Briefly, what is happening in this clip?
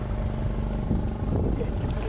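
A boat's motor running steadily, a low hum with a continuous rumble, joined by a few brief knocks.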